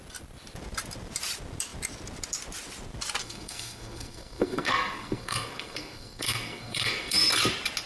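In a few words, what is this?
grinder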